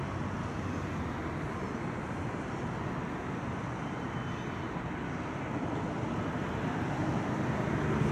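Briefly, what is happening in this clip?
Dense city street traffic: car, van and bus engines running.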